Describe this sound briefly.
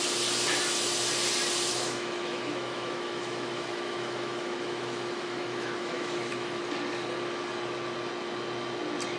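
Steady whooshing appliance noise with a constant low hum, typical of a motor or fan running in a small shop.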